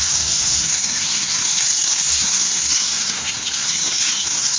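Slices of cassava (tapioca) chips deep-frying in hot oil: a steady sizzling hiss with a few faint crackling pops.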